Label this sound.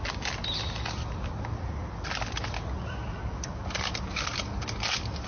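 crow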